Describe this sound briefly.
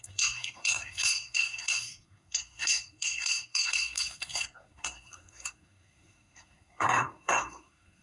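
Utensil scraping and clinking against glass dishes as soft vanaspati shortening is scooped into a glass bowl.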